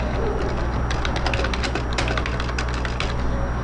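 Typing on a computer keyboard: a run of quick, irregular key clicks, most of them from about one to three seconds in.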